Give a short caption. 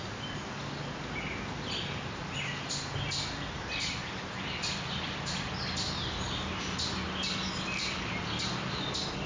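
Outdoor bird calls.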